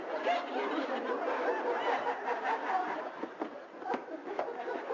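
Several people laughing together, overlapping and continuous.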